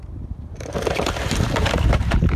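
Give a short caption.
Car tyre rolling over and crushing brittle objects.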